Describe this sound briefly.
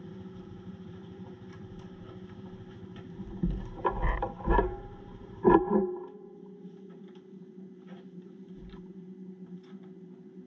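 Motorcycle engine running at a steady speed.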